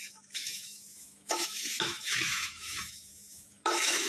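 Dry roasted thin poha flakes, peanuts and roasted chana dal rustling as they are turned over with a spatula in a large metal pot, in about six separate stirring strokes with light clicks of the spatula against the pot; the loudest stroke comes near the end.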